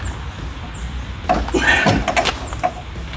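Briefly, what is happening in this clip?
Irregular metallic clicks and clinks from a socket wrench with a steel pipe slipped over its handle as a breaker bar, worked back and forth on a rust-seized tailgate hinge bolt.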